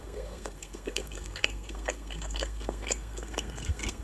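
Close-miked mouth sounds of a person chewing a mouthful of fusilli pasta: an irregular run of small clicks and smacks.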